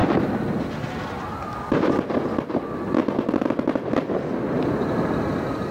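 Firecrackers going off: a single sharp bang near the start, a quick cluster of cracks about two seconds in, then a rapid string of pops, several a second, lasting just over a second.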